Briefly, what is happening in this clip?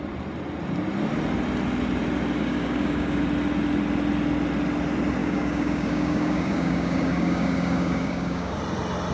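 Fire tanker truck's engine running hard to drive the water pump while its roof nozzle sprays, a loud steady hum.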